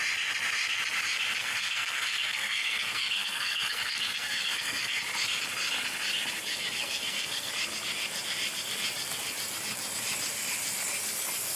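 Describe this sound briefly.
HO-scale model steam locomotives running on the layout's track.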